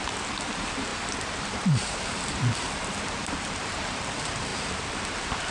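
Steady hiss of night-time forest ambience, with scattered faint ticks and rustles of dry leaves. Two short low sounds falling in pitch come about one and a half seconds in, less than a second apart, the first the louder.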